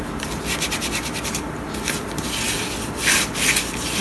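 Bone folder rubbed back and forth over brown paper glued onto cardboard, pressing it down and spreading the glue: a run of dry swishing strokes, a little louder near the end.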